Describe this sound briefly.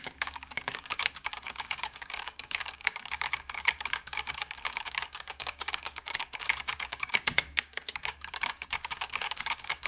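Fast continuous typing on a Cox Endeavour electro-capacitive tenkeyless keyboard, its keystrokes muted and dull.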